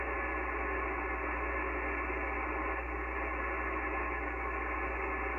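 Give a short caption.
Icom IC-7300 HF transceiver's speaker giving out steady band noise while tuned to the 20-metre band: an even static hiss, cut off sharply above about 3 kHz, with a few faint steady tones from other signals in the passband and a low hum underneath.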